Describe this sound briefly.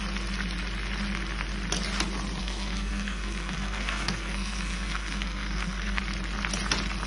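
Chilli chicken with onions and capsicum sizzling as it is stir-fried in a metal wok, over a steady frying hiss.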